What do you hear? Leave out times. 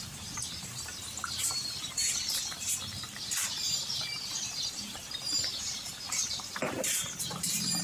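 Pork and vegetable stew in tomato broth boiling in a pot: steady bubbling with many small pops, and a few sharp clicks.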